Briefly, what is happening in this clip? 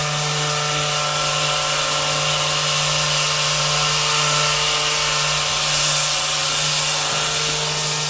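Handheld Rapid Release therapy device buzzing with a steady, very fast vibration while pressed against the neck and upper back.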